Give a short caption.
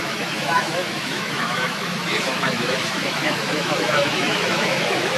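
Outdoor ambience: a steady wash of noise with indistinct distant voices.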